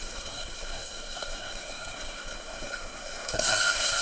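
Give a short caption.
Bacon-wrapped steak sizzling inside a covered stainless steel skillet set on hot coals with coals heaped on the lid.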